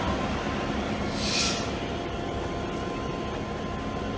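Diesel locomotive running past at low speed, its engine and the wheels on the rails making a steady rumble. There is a short high hiss about one and a half seconds in.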